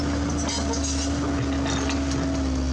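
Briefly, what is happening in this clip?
Komatsu PC130F excavator's diesel engine running under working load, its steady drone dipping and rising in pitch as the hydraulics take the strain of the arm and bucket. Scattered knocks and cracks from the bucket digging into soil and roots around a tree stump.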